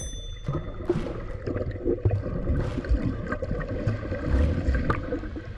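Seawater churning and gurgling heard from underwater, with irregular low muffled thumps as the surf moves. A short bright chime, the subscribe-button bell sound, rings right at the start.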